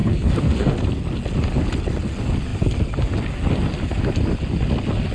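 Wind buffeting the microphone on a moving mountain bike, over a steady rumble of tyres on rough ground with many small rattles and knocks.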